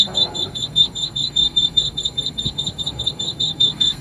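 A car's in-cabin reverse-gear warning beeper sounding a rapid, high-pitched beep, about five beeps a second, while the car is in reverse with the ignition on.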